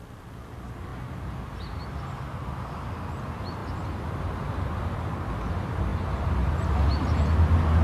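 Outdoor street ambience: a steady rushing hum with a low rumble of distant traffic, slowly growing louder, and a few short high bird chirps.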